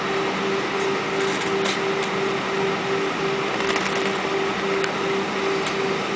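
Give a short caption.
Cabin noise of an Airbus A320-232 taxiing, its IAE V2500 engines at idle.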